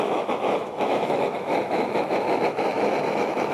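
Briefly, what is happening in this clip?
Homemade copper coil jet alcohol stove burning hard under a pan of water: a steady, busy roar, a bit like a petrol or gas stove. Its maker wonders whether some of the roar comes from gas escaping where the copper pipe passes through the lid.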